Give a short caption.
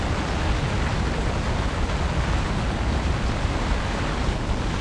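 Steady hiss of rain, with wind buffeting the camera microphone as an uneven low rumble.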